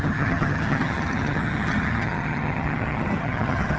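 Steady wind rumble on the microphone over the wash of open water.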